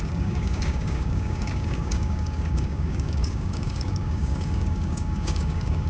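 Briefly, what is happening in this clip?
Boeing 787 cabin noise: a loud, steady low rumble of engines and airflow with a faint steady whine, and a few light clicks.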